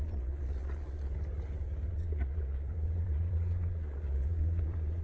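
Off-road 4x4 driving slowly over a desert trail, its engine and drivetrain a steady low rumble, with a few faint knocks.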